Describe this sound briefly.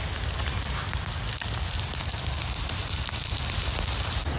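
Eggs, bacon and peperoncini frying in a pan over campfire embers: a sizzle with scattered sharp pops and crackles.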